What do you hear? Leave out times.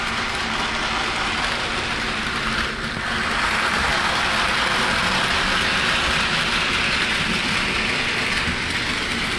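Bachmann Edward model train locomotive running along its track: a steady whirring hiss of its small electric motor and gears and its wheels on the rails.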